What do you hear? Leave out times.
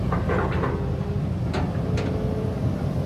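Diesel engines of hydraulic excavators running steadily as they dig a muddy trench.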